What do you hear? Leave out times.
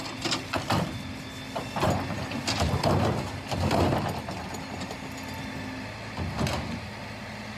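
A Scania P320 bin lorry's five-cylinder diesel runs with the rear bin-lift hydraulics working, a steady hum under repeated clanks and bangs as wheelie bins are tipped and knocked against the lift.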